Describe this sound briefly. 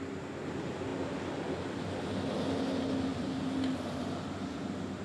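A motor vehicle passing by.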